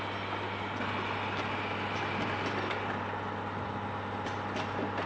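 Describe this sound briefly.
Automatic bottle filling and capping line running.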